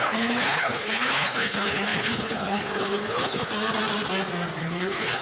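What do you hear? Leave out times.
Mazda 26B four-rotor twin-turbo rotary engine revving hard in repeated bursts as the car spins its rear tyres in donuts.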